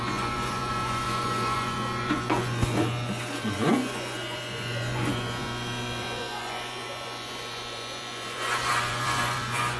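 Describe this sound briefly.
Corded electric hair clippers running with a steady buzz as they are moved over a young child's hair.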